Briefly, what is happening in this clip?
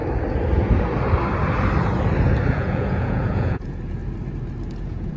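Road traffic: vehicles passing one after another, each swelling and fading.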